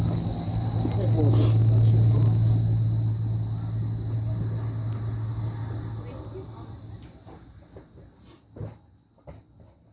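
Field recording of a cricket chorus played back over loudspeakers: many overlapping high, steady insect trills layered together over a low hum. It starts suddenly, holds for about three seconds, then fades gradually.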